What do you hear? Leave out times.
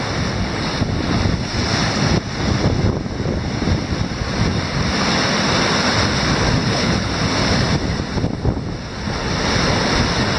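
Rough sea surf breaking and foaming against large blocks of shell limestone, a continuous wash of crashing water, with wind buffeting the microphone.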